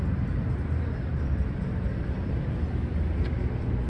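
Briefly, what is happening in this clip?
Steady low rumble of city street traffic and running vehicle engines.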